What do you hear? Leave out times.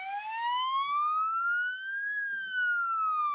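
MAN fire engine's siren sounding a slow wail.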